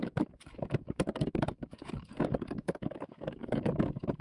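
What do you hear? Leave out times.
Rapid, irregular clicking and knocking of plastic and metal parts as the outside door handle of a 2012 Nissan Rogue is worked into its bracket inside the door shell.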